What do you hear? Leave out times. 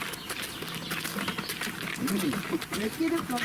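Hooves of a walking pack donkey and the handlers' footsteps on a gravel path, a string of irregular small clicks and scuffs.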